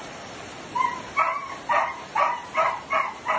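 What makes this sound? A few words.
dog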